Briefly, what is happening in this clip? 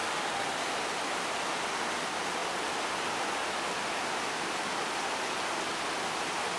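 Desert waterfall running full with winter storm runoff: a steady, unbroken rush of falling water.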